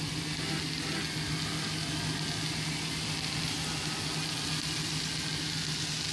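Steady hiss of heavy rain, with a steady low hum of an idling vehicle engine underneath.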